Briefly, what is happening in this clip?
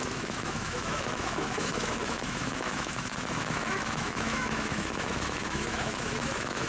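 Steady rain falling, a dense patter of small drops.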